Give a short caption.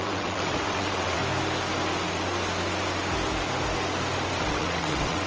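Chilli sambal frying in a steel wok: a loud, steady sizzle with a low hum underneath.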